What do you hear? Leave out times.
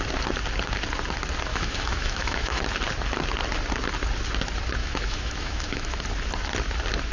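Steady rain falling: an even hiss scattered with many sharp ticks of individual drops striking close by.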